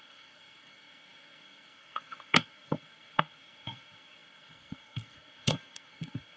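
About a dozen short, irregular clicks and taps from a computer mouse and keyboard, the loudest a little over two and a half seconds in, over faint room hiss.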